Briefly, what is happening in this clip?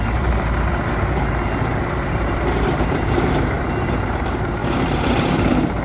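2016 Takeuchi TB260 mini excavator's 2.0 L four-cylinder turbo diesel running under hydraulic load.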